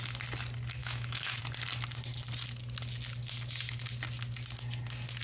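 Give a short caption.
Foil wrappers of Pokémon booster packs crinkling and tearing as they are handled and ripped open by hand, in irregular crackles that come and go.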